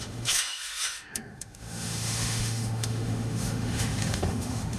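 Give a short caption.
Scattered metallic clicks and clanks from work on a car's exhaust and catalytic converter, over a steady low hum that cuts out several times.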